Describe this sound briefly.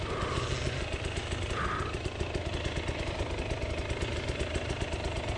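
Enduro motorcycle engine running steadily at idle, without revving.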